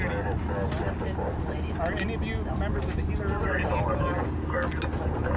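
Pickup truck engine idling with a steady low hum, with people talking quietly over it.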